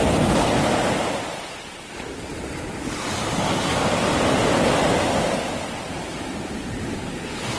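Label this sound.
ocean surf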